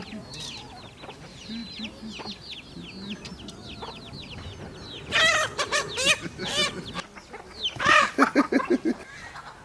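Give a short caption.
Domestic chickens calling: a steady run of short high chirps through most of the stretch.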